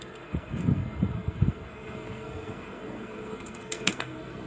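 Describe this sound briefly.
Handling noise from multimeter test leads and fan wiring being moved inside a plastic fan base.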